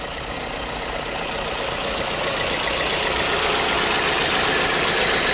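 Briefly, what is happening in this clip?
Toyota ist (NCP60) four-cylinder VVT-i petrol engine idling steadily, heard close up in the open engine bay.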